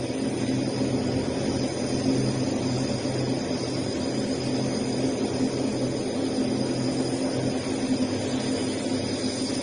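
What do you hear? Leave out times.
Lockheed C-130 Hercules turboprop engines running steadily: an even propeller drone with a thin high whine above it, holding the same pitch throughout.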